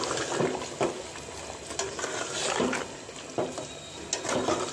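Metal spatula stirring thick mutton korma gravy in a metal cooking pot, scraping and clinking against the pot's sides and bottom every second or so.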